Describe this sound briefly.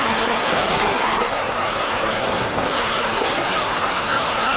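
Surf washing ashore in repeated swells, with a dense chatter of many birds calling throughout.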